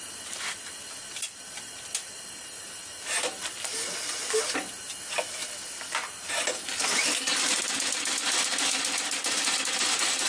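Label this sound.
small engine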